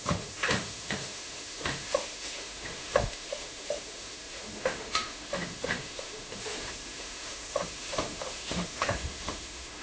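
Wooden spatula stirring and scraping minced meat with onion and grated carrot in a stainless steel pot, with irregular knocks against the pot over a light frying sizzle. The stirring thins out near the end.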